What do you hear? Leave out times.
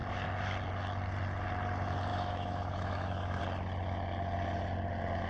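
1917 Bristol Fighter biplane in flight, its piston engine and propeller making a steady drone as it passes.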